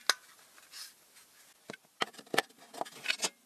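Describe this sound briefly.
Cylindrical lithium-ion cells and a plastic battery-pack case being handled, giving many irregular sharp clicks and knocks as the cells are set into the case.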